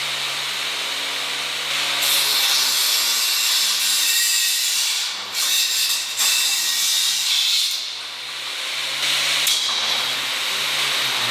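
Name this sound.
angle grinder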